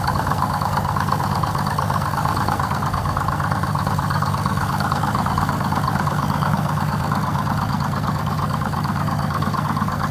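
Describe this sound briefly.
Detroit Diesel 6-71, a two-stroke inline-six diesel with a Roots blower, idling with a steady, evenly pulsing note.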